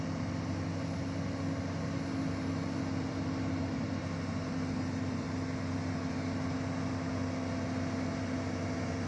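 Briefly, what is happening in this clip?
Steady drone of a pontoon excavator's diesel engine running under load while driving a hydraulic slurry dredge pump.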